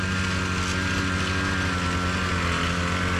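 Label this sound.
tiller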